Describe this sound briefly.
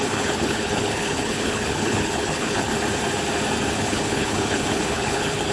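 CNC machining centre running with its horizontal spindle turning a 6 mm end mill: a steady machine hum with several held tones.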